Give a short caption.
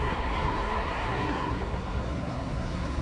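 Norfolk Southern freight train passing close by. The diesel locomotives go by first, their tones dropping a little in pitch.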